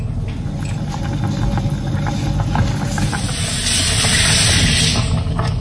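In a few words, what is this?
boiling soup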